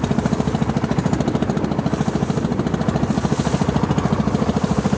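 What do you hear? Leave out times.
A small boat's engine running steadily while underway, with a fast, even chug.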